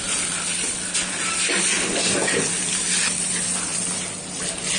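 Water spraying from a hose onto a bull, a steady hiss with a few short louder splashes, the loudest about two seconds in.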